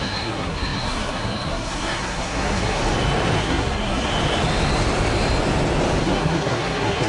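Film sound of a small jet rolling along a road bridge just after landing: a steady heavy engine roar and rumble that swells a little in the middle.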